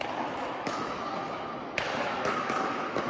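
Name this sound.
pickleball paddle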